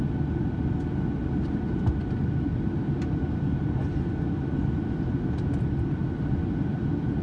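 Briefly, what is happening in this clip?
Steady cabin noise inside a Boeing 737-800 on approach with flaps extended: a dull rumble of its CFM56 jet engines and the airflow, with a thin steady whine above it.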